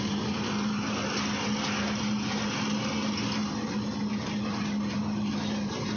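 Ashok Leyland 14-tyre truck's diesel engine running at highway speed, heard inside the cab with road noise: a steady, loud drone with a constant low hum.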